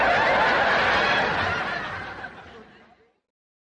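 Audience laughing after a comedian's punchline, fading away to silence about three seconds in.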